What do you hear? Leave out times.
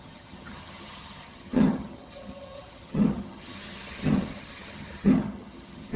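LMS Pacific steam locomotive 6233 Duchess of Sutherland setting off. It gives a short whistle.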